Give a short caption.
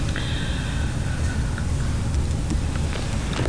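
Steady low background rumble.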